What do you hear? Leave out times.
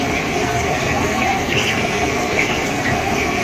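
Large flock of broiler chickens in a poultry shed: a dense, constant chatter of peeping and clucking over a steady hum.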